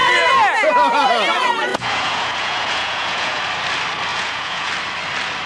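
Several people's voices talking over one another, cut off abruptly about one and a half seconds in by a steady hiss-like noise.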